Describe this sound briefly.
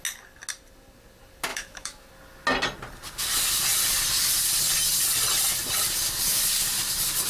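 A few light clicks and taps of a utensil on cookware.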